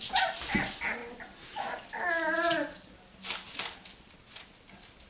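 Bouvier des Flandres puppies whimpering: a few short whines, then one longer, wavering whine about two seconds in. Soft scratches and rustles come from the puppies moving on newspaper.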